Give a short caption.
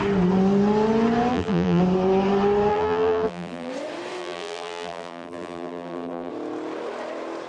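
Mk4 Toyota Supra engine revving hard as the car accelerates off a drag-strip line, its pitch climbing with a couple of drops at gear changes.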